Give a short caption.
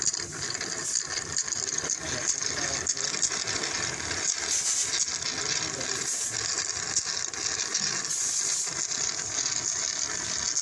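Compressor oil and air being sucked from a cup up a charging hose into a Maruti Ertiga's evacuated AC system.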